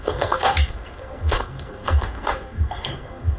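Typing on a computer keyboard: keys struck in short irregular runs with brief pauses between them.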